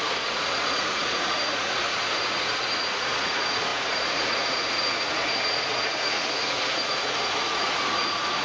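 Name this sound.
vacuum cleaner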